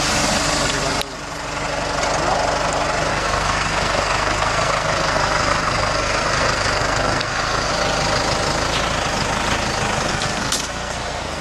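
Tractor engine running steadily, heard close up from on board, with a brief click and dip about a second in.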